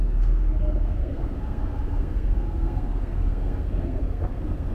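Steady low rumble of a running escalator and the terminal hall around it.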